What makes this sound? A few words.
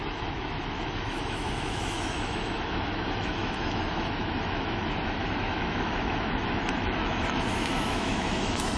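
diesel locomotive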